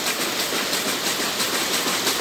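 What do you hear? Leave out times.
Rapier looms running: a loud, steady, rapid mechanical clatter that does not let up.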